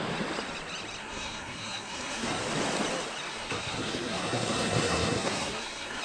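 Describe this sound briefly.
Small waves washing onto the shore.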